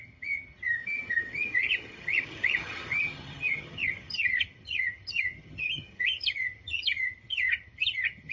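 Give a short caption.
Caged white-rumped shama (murai batu) singing in full voice.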